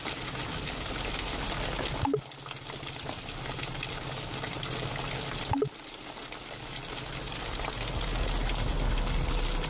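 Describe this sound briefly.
Liquid sloshing inside a capped glass jar as it is tipped and turned.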